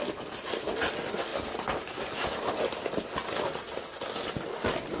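Clear plastic protective film on a diamond painting canvas crinkling and rustling as the canvas is unrolled and handled, with a couple of sharper crackles, about two seconds in and again near the end.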